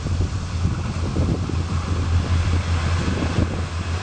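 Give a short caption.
A Taiwan Railways DR2800 diesel multiple unit runs past at speed.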